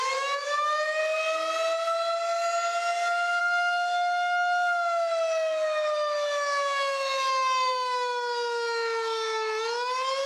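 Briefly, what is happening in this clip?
Outdoor tornado warning siren with a rotating horn, sounding the drill's wailing alert tone.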